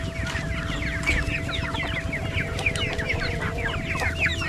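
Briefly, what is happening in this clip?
A flock of free-range chickens clucking and cheeping as they crowd to feed, with many short high calls overlapping all the way through.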